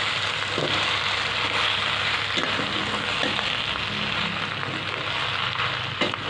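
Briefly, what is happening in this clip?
Macaroni with tomato and vegetable masala sizzling in a steel kadhai while a perforated steel spatula stirs it, with short scrapes and clicks of metal on the pan.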